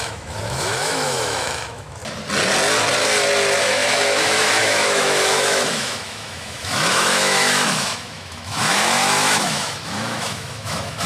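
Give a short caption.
Rear-engine Chevrolet S-10 mega mud truck's engine revving hard over and over, its pitch climbing and falling as it powers through the mud, with a few sudden breaks in the sound.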